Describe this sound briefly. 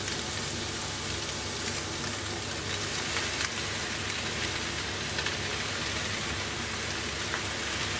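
Food sizzling steadily in a hot pan as it is stir-fried.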